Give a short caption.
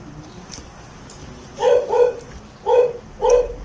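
A dog barking.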